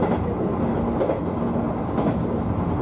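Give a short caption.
A JR 113 series electric multiple unit running at speed between stations, heard from inside the leading car. The wheels and running gear make a steady rumble with a low hum, and short clicks come again and again as the wheels pass over rail joints.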